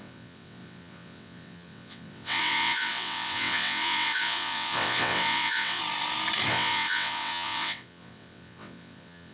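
Small motorised mechanism inside a kinetic canvas artwork whirring as it turns the square centre panel to a new image, with four sharp clicks about a second and a half apart. It starts about two and a half seconds in and cuts off suddenly near the end.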